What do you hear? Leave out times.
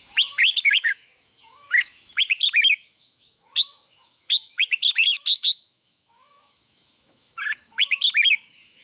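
Red-whiskered bulbul singing.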